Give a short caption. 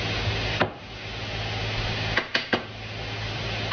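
Knocks and taps on a wooden kitchen board as food is prepared by hand.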